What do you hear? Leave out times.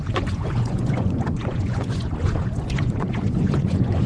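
Sea kayak moving through choppy water: water splashing and slapping irregularly against the hull, over a steady low rumble of wind on the microphone.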